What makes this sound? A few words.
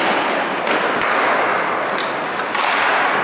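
hockey puck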